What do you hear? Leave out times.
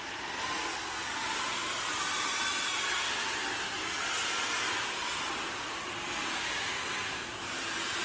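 Many penned pigs squealing at once at feeding time, a loud, continuous din of overlapping high, wavering cries.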